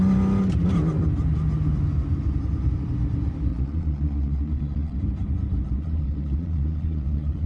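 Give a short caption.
The Volvo B30 straight-six engine of a 1970 Marcos 3000 GT heard from inside the cabin, pulling through the gears of a Quaife sequential gearbox.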